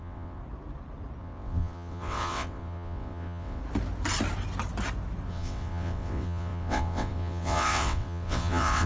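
Steel brick trowel scraping and clinking against brick and mortar in a run of short, irregular scrapes, the loudest near the end. This is the sound of a bricklayer trimming off the mortar squeezed out of the joints as a brick is laid.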